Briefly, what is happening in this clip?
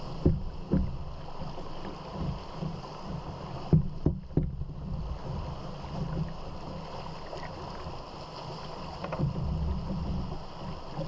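Rushing water of shallow class 1 river rapids around a canoe, with wind buffeting the microphone and a few scattered light knocks.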